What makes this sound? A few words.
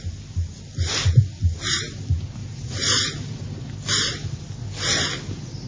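broom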